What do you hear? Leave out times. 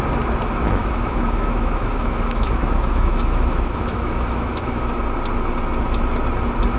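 A car driving, heard from inside the cabin through a dashcam.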